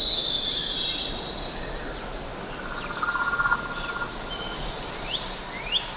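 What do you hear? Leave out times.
Dusk nature ambience: a steady low outdoor hiss under a thin, steady high insect trill.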